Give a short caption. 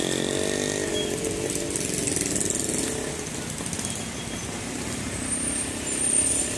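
Street traffic.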